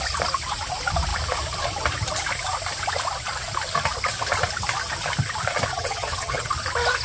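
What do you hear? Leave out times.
Water trickling and splashing.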